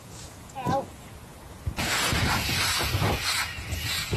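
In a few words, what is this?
snow tube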